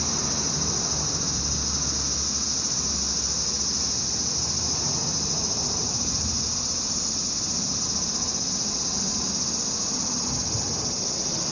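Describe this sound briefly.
Steady, high-pitched chorus of summer insects, an even dense drone that does not let up.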